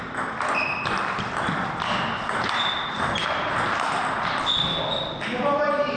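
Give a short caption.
Table tennis ball being hit back and forth in rallies: quick sharp clicks as the plastic ball strikes the rubber paddles and bounces on the table, repeating throughout.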